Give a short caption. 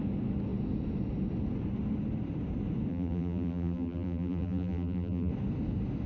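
Steady cabin noise of an Airbus A320-211 on final approach, heard inside the cabin: the low rumble of its CFM56 engines and the rush of airflow, with a steady low hum.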